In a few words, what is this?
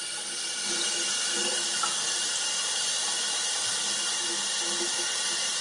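tap water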